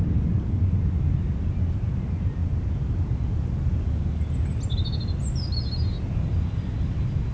burg/wupper, westhausener straße: wald - the city, the country & me: forest
long grass rustling in the wind, birds, sound of cars and motorcycles from the nearby road
the city, the country & me: may 8, 2011